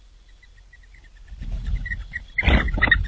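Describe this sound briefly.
Small birds calling: a quick series of short, high chip notes.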